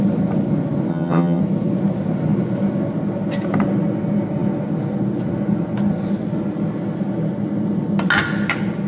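A metal spoon clinks twice against a stainless steel bowl of batter about eight seconds in, with a short ring. Before that there are a few light clicks over a steady low background hum.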